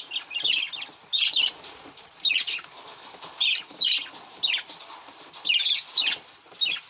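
Budgerigars chirping and chattering in quick bursts of short, high chirps, with wings fluttering as birds fly out of the carrier.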